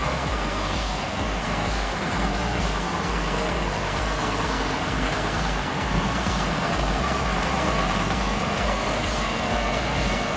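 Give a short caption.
Farm tractor's diesel engine running steadily while its front loader handles straw bales.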